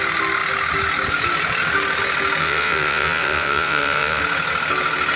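A steady heavy-vehicle engine sound running without a break, with a simple tune of short notes stepping up and down over it.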